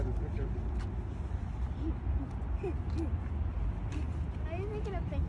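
Short, scattered bits of high-pitched voice over a steady low rumble.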